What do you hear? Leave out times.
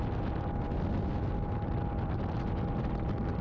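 Small motorboat's engine running steadily under way, with a constant drone and a steady whine, and wind buffeting the microphone.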